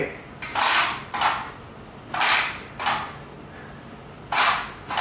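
Lionel operating milk car's mechanism clacking about six times at uneven intervals as the milkman, struggling on DC power, throws the milk cans out of the car.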